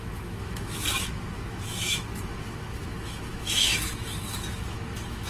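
A freshly baked loaf of bread is handled and turned on a wire cooling rack, making four short scratchy rubbing sounds as its crust rubs. The loudest comes about three and a half seconds in, over a low steady background hum.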